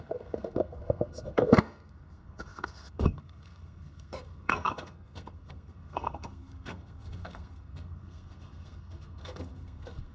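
Irregular small clicks, clinks and knocks of hand-handling as a BMW N63 V8's oil filter cap, carrying a new filter, is fitted up into its housing and threaded back in by hand, with a few sharper knocks about 2, 3½ and 4.5 seconds in.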